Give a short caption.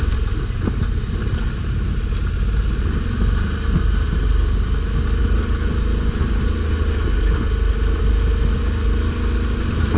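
Stels Guepard 850 ATV engine running steadily under way, a low rumble.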